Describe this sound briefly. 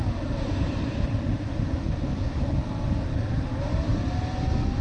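Steady rush of airflow in the cockpit of an LS7-WL sailplane in flight, with the variometer's audio tone gliding up and down in pitch.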